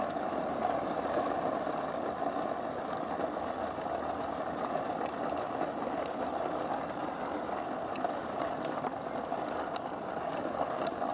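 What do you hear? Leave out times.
Hard plastic wheels of a toddler's ride-on toy rolling over asphalt as it is towed along.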